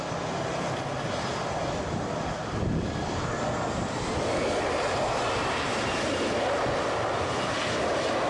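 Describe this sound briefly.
Boeing 737-500 with twin CFM56-3 turbofans running loud and steady on its take-off roll.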